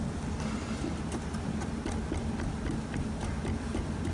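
Plastic stirring stick tapping against the side of a plastic beaker of liquid as it is stirred: light clicks, about three to four a second, starting about a second in.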